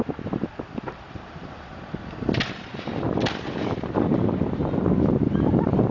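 Display aerial firework shells going off: sharp bangs about two and a half and three and a half seconds in, then two more in quick succession near the end, over a low rumble that swells in between.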